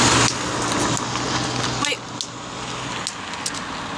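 Steady low hum of a vehicle engine that fades out after about three seconds, with five sharp clicks over it.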